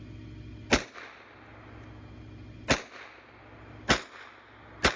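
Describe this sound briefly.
Scratch-built semi-automatic pistol modeled on a Mauser C96, chambered in .32 ACP, firing.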